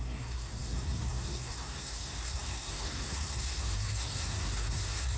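Shredded Oaxaca cheese sizzling on a hot flat-top griddle: a faint, steady hiss that slowly grows louder as more cheese goes down.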